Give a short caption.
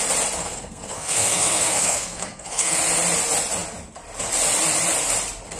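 Brother KH930 knitting machine carriage, coupled to the ribber carriage, being pushed back and forth across the needle beds.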